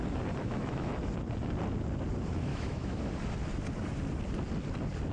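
Steady wind rumbling on the microphone over sea water lapping, with light splashing from a dog swimming.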